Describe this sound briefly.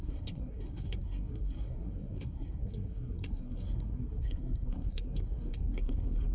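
Toyota Prius driving along at steady speed, heard from inside the cabin: a low road-and-tyre rumble with frequent light clicking rattles on top.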